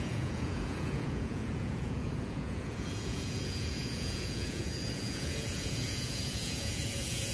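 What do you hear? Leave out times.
Double-stack intermodal freight train rolling past: a steady rumble of steel wheels on the rails.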